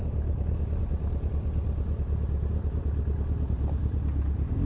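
Kawasaki ZX-10R inline-four sportbike running on the move, its engine sound mixed with an uneven, fluttering wind rumble on the camera microphone.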